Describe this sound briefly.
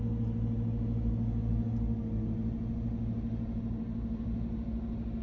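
Caterpillar wheel loader with a snow blower attachment, its engine running in a steady low drone.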